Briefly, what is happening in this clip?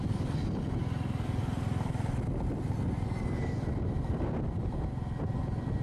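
Steady engine and road rumble heard from on board a moving road vehicle, with rushing air noise.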